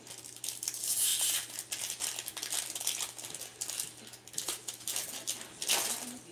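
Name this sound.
card pack wrapper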